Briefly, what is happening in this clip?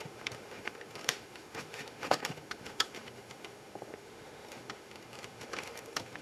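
Scattered light clicks and taps of objects being handled around a glass tank, over quiet room tone.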